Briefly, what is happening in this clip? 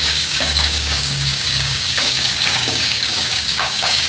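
Whole catfish deep-frying in hot oil in an aluminium wok: a steady sizzle with small crackles. A metal spatula knocks and scrapes lightly against the wok a few times as the fish are turned.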